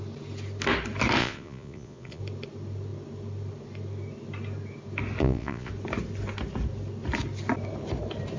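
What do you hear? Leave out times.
Handling noise of a plastic laptop power adapter and its cords being moved about on a table by gloved hands.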